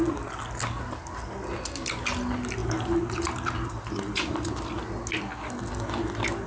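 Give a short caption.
Close-up eating sounds: chewing and mouth smacking, with scattered sharp clicks and crackles as cooked shrimp are peeled and bitten by hand.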